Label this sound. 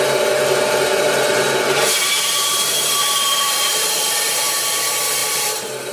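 bandsaw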